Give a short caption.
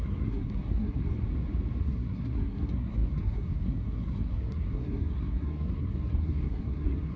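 Airbus A319 cabin noise on the landing approach, heard from a window seat: a steady low rumble of the jet engines and airflow, with a faint steady whine above it.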